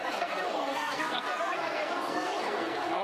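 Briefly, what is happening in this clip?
Overlapping chatter of a group of people talking over one another.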